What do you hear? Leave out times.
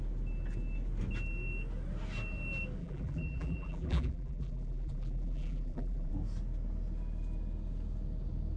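Interior of a tram standing at a stop: a steady low equipment hum.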